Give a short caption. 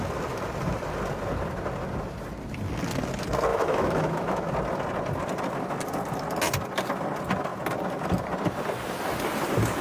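Heavy rain falling steadily.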